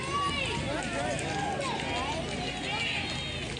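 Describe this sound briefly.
Several voices shouting and calling out at once, overlapping excited cries that rise and fall, with no clear words.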